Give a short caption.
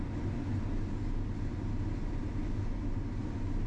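John Deere combine harvester running under load while cutting soybeans, heard from inside the cab: a steady low rumble with a faint constant whine over it.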